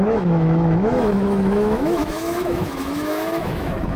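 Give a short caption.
Turbocharged Toyota 1JZ straight-six in a Nissan 240SX drift car, revving up and falling back again and again through a drift run, with tyres squealing.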